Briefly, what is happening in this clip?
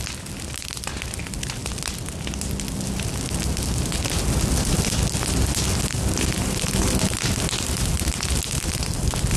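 Flame front of a prescribed prairie burn creeping through dry standing goldenrod and other tall forbs, crackling with many irregular sharp pops over a low rumble.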